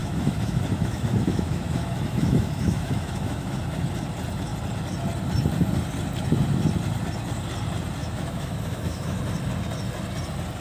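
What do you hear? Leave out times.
Two Kubota rice combine harvesters (a DC-105X and a DC-70) running steadily while stopped, their diesel engines giving a low, even drone with a faint higher whine above it.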